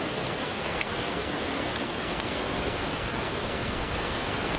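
Steady rushing of ocean surf churning below the pier, mixed with wind buffeting the microphone, with a few faint ticks on top.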